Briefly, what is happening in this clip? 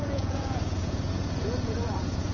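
Men shouting and calling over a steady low drone of motorcycle engines running alongside racing bullock carts.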